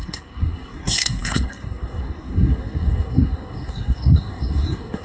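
A small die-cast toy car dropping into a swimming pool, a short sharp splash about a second in, over low rumbling and a few faint high chirps.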